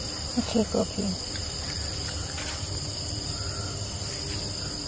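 Steady chorus of crickets, a continuous high trilling, with a few quiet spoken words about a second in.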